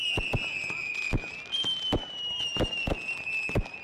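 Fireworks going off: a run of sharp bangs at irregular intervals under overlapping high whistles, each lasting about a second and gliding slowly downward, from whistling fireworks climbing on gold trails.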